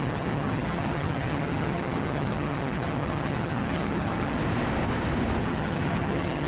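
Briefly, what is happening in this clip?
Steady city traffic noise: an even rumble and hiss without a break.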